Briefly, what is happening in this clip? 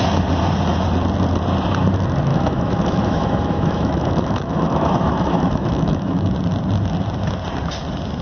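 Car running along a road, heard from inside the cabin: a steady low engine drone under even tyre and road noise.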